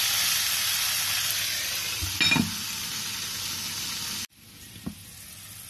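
Curry sizzling in a frying pan, then a glass lid clinks down onto the pan about two and a half seconds in and the sizzle turns quieter. After a sudden cut the pan simmers faintly, with a light click a little later.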